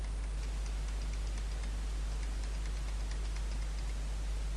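Computer keyboard keys tapped in a quick run of light clicks, about four a second, stopping about four seconds in, as a password is typed twice. Underneath runs a steady low electrical hum.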